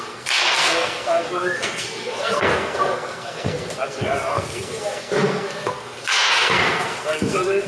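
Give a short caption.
Baseball bat hitting pitched balls in a batting cage.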